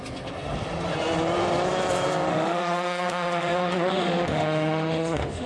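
Rallycross Supercars racing, their engines' steady note swelling from about a second in and easing off near the end.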